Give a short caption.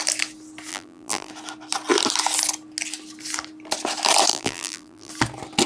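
Foil trading card packs being pulled from a hobby box and handled: several short bursts of crinkling and rustling wrapper, with a few small clicks.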